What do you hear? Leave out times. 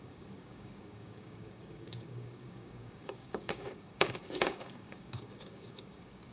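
Kelvin test clips of an LCR meter handled and snapped onto a small capacitor's leads: scattered faint clicks and scrapes over a quiet room.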